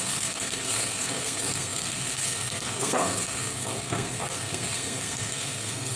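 Sliced onions sizzling in hot oil in a stainless steel pan, stirred with a wooden spatula, as they fry toward light golden.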